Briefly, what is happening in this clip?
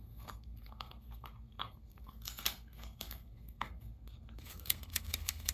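A dog chewing a dried beef chew stick.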